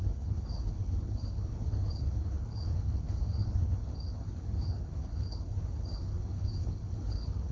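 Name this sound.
chirp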